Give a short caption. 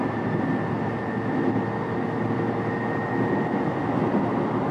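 E129 series electric train heard from inside the car: the Toyo VVVF inverter and traction motors whine in several tones that rise slowly and steadily in pitch as the train gathers speed. Wheel and rail rumble runs underneath.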